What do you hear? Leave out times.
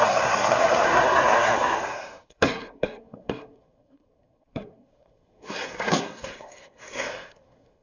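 Kindling and split wood being handled and broken in a steel wood-stove firebox: bursts of scraping, cracking and knocking.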